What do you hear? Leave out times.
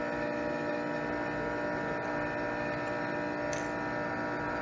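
Steady electrical hum of workbench equipment, made of several held tones at an even level.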